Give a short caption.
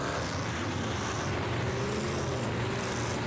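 Lifted mud truck engines running at high throttle through deep mud, the pitch rising and falling as the throttle is worked.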